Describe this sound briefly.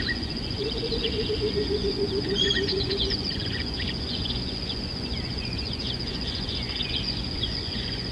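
Bush ambience.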